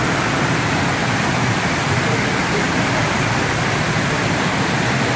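Steady, even rushing of an artificial waterfall in an indoor wildlife display.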